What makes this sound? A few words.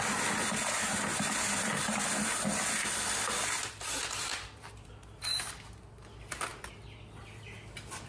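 grain mixing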